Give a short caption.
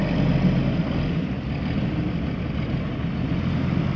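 Cummins ISM 10.8-litre inline-six turbo diesel of a Blue Bird LTC-40 coach bus running steadily.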